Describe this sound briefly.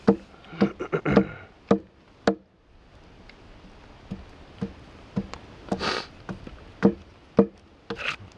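Axe chopping into a piece of wood on a stump chopping block, hewing a spoon blank.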